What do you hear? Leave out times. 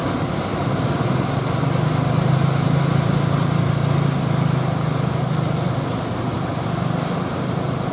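Steady roar of big surf breaking on the beach.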